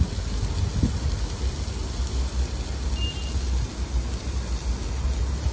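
Wind rumbling on the microphone, a steady, unevenly pulsing low rumble.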